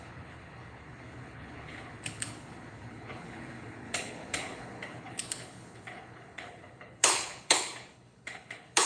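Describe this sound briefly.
A torque wrench ratchets on a motorcycle swingarm pivot bolt as the bolt is tightened to 65 foot-pounds. It gives scattered clicks and creaks.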